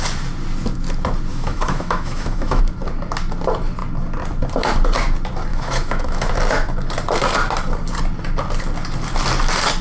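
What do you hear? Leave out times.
A cardboard Panini Select basketball mega box being opened by hand and its packs pulled out: irregular rustling of cardboard and pack wrappers with scattered light clicks.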